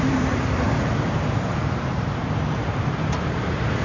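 Steady road traffic with motorbike engines passing, mostly a low rumble. A low engine hum fades out about a second in.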